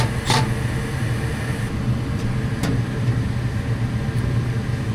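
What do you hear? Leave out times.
Gas furnace running with a steady motor hum, broken by a few sharp clicks.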